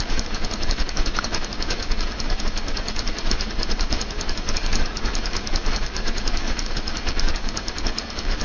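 Computer keyboard arrow key tapped over and over, a quick, even run of clicks that stops near the end.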